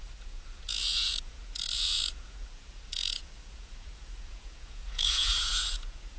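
Conventional trolling reel being cranked by hand, its gears whirring in short bursts of about half a second, six times or so, as line is wound in.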